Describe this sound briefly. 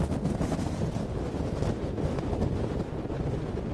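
Strong wind buffeting the camcorder microphone.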